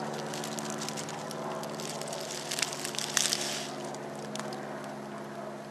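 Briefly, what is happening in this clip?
Rustling and crunching in dry fallen leaves, with scattered sharp cracks of sticks, as someone moves about, sets down a backpack and clears sticks off the forest floor.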